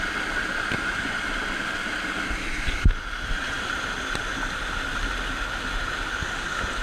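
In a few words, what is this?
waterfall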